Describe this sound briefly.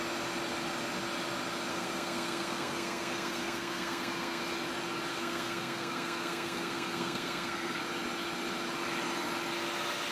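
Shop vacuum running steadily, with a constant hum, as its hose nozzle sucks cast iron chips and dust off a milling machine table and vise.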